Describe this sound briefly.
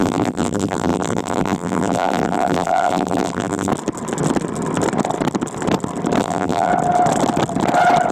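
Vehicle driving over a rough, rutted dirt track: the engine runs steadily under a constant rumble and rattle of the bumpy ground.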